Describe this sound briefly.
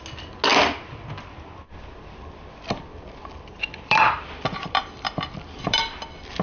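A steel pineapple corer being twisted through a pineapple, with a series of sharp knocks and clinks from the metal tool and a clay dish.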